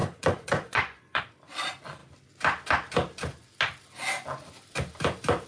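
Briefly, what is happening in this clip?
Chef's knife slicing carrots on a wooden cutting board.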